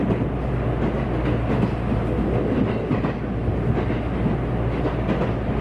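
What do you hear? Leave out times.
JR West 227 series electric train running at speed between stations, heard from inside the passenger car: steady running noise of the wheels on the rails and the car body.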